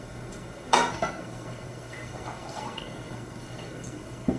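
A drink poured from a glass jug into drinking glasses, with sharp clinks of glass about a second in and again near the end.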